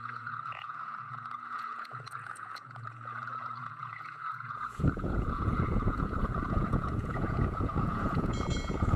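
Underwater sound: a steady whine with an on-off low hum, then from about four and a half seconds in, loud churning water noise as swimmers dive and kick close by.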